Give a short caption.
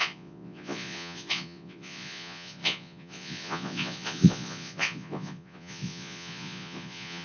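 Metal drywall taping knife scraping joint compound, smoothing the mud along the edge of a corner bead and working it off a mud pan: many short, irregular scrapes and clicks.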